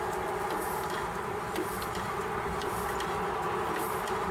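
Gas-fired cast-iron Rider-Ericsson hot air pumping engine running, a steady hum with light mechanical clicks from its moving parts about once or twice a second.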